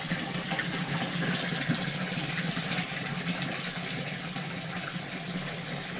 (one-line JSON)
{"title": "alto, small fountain on the way to chapell s. sebastino", "date": "2009-07-26 18:57:00", "description": "an old fountain at the foot path to thechapell san sebastino\nsoundmap international: social ambiences/ listen to the people in & outdoor topographic field recordings", "latitude": "44.11", "longitude": "8.00", "altitude": "650", "timezone": "Europe/Berlin"}